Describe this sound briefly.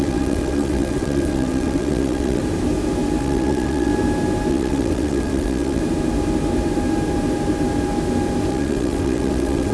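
Airbus A320 cabin noise: a steady engine and airflow rumble with a steady jet engine whine held at one pitch.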